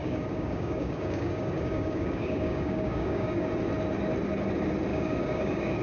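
Multiple-unit passenger train running past a station platform close by: a steady rumble of the cars on the track with a whine of a few steady tones from the running gear. A lower hum joins about two-thirds of the way in.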